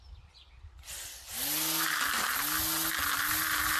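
Homemade cable-tie weed whacker's brushed electric motor switching on about one and a half seconds in and quickly spinning up to a steady whir, with a hissing whip of the cable ties. The pitch dips for a moment a few times as the spinning ties strike grass and the rock and load the motor.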